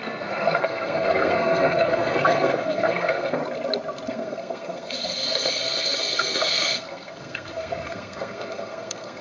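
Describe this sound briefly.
Scuba diver's breathing through a regulator underwater.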